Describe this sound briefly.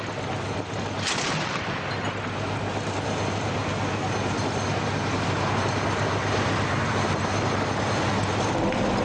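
Tank engine running with a steady drone, heard from the turret top.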